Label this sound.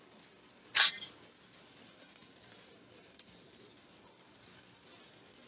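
room tone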